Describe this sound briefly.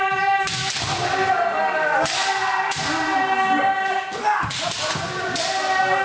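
Bamboo shinai strikes, several sharp cracks, among long drawn-out kiai shouts from several kendo fencers sparring at once.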